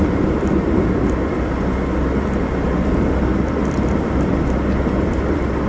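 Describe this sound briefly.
A car driving: a steady engine hum with tyre and road rumble.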